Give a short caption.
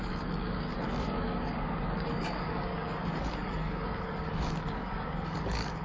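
Plymouth Volaré's slant-six engine running steadily while the car cruises, with a constant low drone under road and wind noise.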